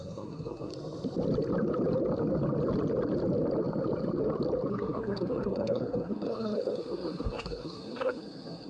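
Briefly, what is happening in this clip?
A scuba diver breathing through a regulator underwater, heard through the camera's underwater housing.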